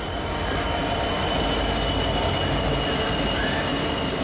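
Two coupled Class 66 diesel freight locomotives passing at close range. Their two-stroke EMD V12 engines give a steady low rumble that grows louder toward the middle and eases a little after. A steady high-pitched squeal runs through it.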